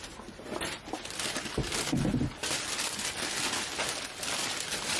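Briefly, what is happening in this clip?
Packing paper rustling and crinkling as a pair of sneakers is unwrapped and lifted from its box.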